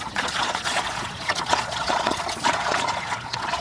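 Water trickling in a thin stream from a plastic jug into a plastic bucket, splashing, with many irregular short wet clicks throughout.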